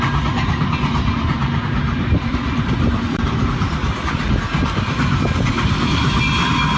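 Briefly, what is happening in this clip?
Nickel Plate Road 765 steam train approaching and passing: a steady rumble of the train on the rails.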